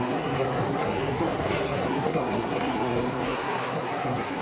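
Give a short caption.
R68 subway train accelerating out of the station past on the near track: a loud, steady rumble and rattle of the passing cars, with repeated clacks of wheels over rail joints.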